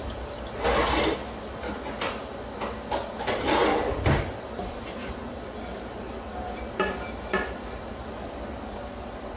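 A spatula scraping thick sauce from the inside of a pot, in short strokes, with a sharp knock near the middle and two light ringing clinks later.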